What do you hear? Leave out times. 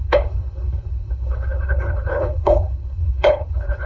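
Steamed milk being poured from a stainless steel pitcher into a ceramic espresso cup for latte art: a faint soft pouring sound in two short stretches, with about six sharp clicks scattered through it.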